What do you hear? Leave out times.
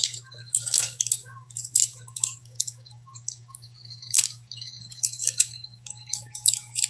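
Clear plastic vitamin packaging clicking and crackling in a child's fingers as she works the vitamin out: scattered sharp clicks.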